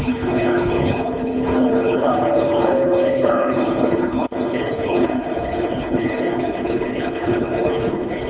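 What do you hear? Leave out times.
Russian Orthodox church bells of the Trinity-Sergius Lavra bell tower ringing together in a full peal (zvon). Low bells keep sounding steadily beneath quicker, changing higher notes.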